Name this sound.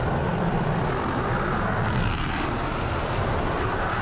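tractor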